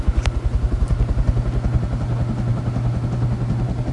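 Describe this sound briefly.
1988 Codep Hugger ceiling fan running, its motor giving a steady hum with a fast, low, even pulsing under it; the uploader calls it a noisy motor.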